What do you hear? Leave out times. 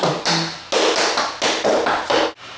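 Tap shoes' metal taps striking a wooden floor in quick rhythmic runs: the seven-beat riff walk (touch, dig, heel, dig, toe, heel, heel) danced at speed.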